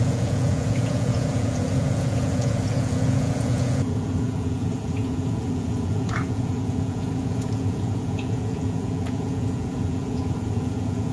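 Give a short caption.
Chopped onions and garlic sizzling in oil in a frying pan over a steady low hum.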